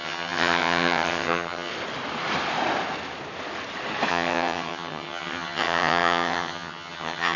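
Small river waves washing up onto a concrete boat ramp, the wash swelling and fading about every two seconds.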